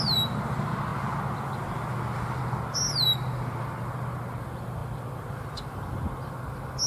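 A bird calls three times, each a short high whistle sliding downward, spaced about three to four seconds apart. Under it is the low rumble of a freight train slowly fading as it rolls away.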